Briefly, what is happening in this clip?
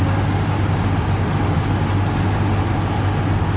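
Steady drone of a laminar flow cabinet's blower, with a strong low hum under an even rush of air.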